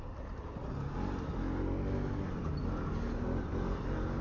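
Motorcycle engine running while riding, with wind rushing over the microphone; the engine note steadies about one and a half seconds in.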